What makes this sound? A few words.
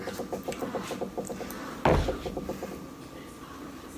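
spoon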